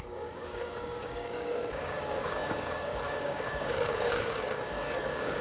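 KitchenAid electric hand mixer with a whisk attachment running in a glass bowl, whipping heavy cream toward stiff peaks, a steady whir whose pitch changes about one and a half seconds in.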